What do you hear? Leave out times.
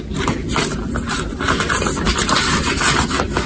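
Paper banknotes and a clear plastic cash envelope rustling and crinkling as bills are slid into the envelope; faint.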